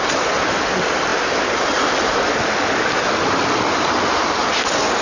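Shallow, rocky brook running over stones: a steady rush of water, with a few faint clicks.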